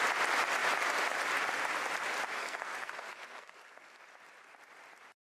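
Audience applauding, dying away over the last few seconds, then cut off abruptly near the end.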